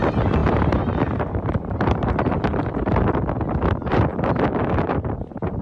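Wind blowing across the microphone, a loud, irregular rumble, with faint voices from the pitch underneath.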